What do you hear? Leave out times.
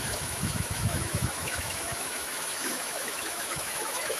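Mountain stream running over rocks, a steady rushing and trickling wash with a small cascade splashing into a pool.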